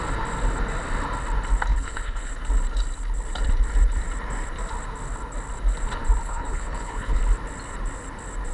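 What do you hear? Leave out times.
Wind buffeting a helmet-mounted camera's microphone over the hiss of mountain bike tyres rolling fast on a gravel trail, with a few small clicks and rattles along the way.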